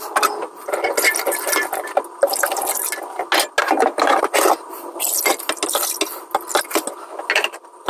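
Water poured from a plastic jug into a saucepan in a stainless steel sink, splashing and trickling as the pan is rinsed, with scattered clinks and knocks of the pan against the sink.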